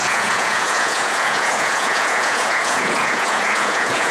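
Audience applauding, a steady, loud round of clapping.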